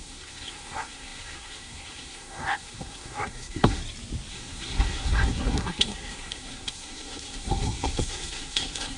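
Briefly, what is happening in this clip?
Canada goose honking.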